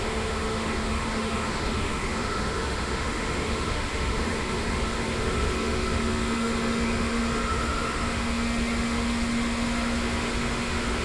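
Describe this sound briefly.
Seibu 2000 series electric train with field-chopper control, heard from inside the car at running speed: a steady traction motor whine over wheel and rail noise, its pitch creeping slightly upward.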